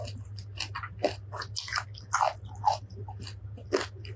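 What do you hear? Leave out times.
Close-miked biting and chewing of firm green fruit.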